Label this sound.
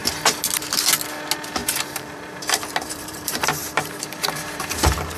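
drill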